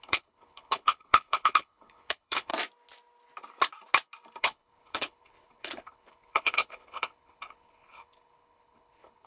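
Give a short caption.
An electric trim router whines at high speed, its pitch dipping as it cuts wood.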